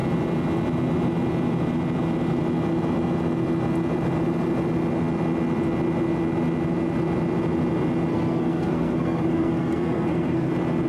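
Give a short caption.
Steady cabin drone of a Boeing 737-800 climbing after takeoff, its CFM56 jet engines and the airflow giving an even low hum with a faint high whine over it.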